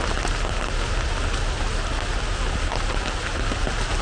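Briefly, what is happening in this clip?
Rain falling on an umbrella held overhead.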